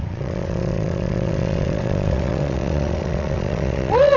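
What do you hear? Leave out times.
Suzuki Thunder 125's single-cylinder four-stroke engine pulling hard through the gears.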